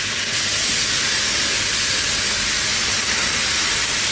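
Tandoori chicken sizzling on a hot sizzler platter as butter is brushed over it: a steady, even hiss.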